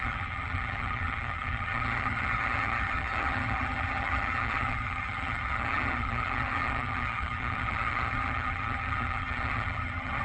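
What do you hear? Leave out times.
Jet boat's engine running steadily at speed, with water rushing past the hull.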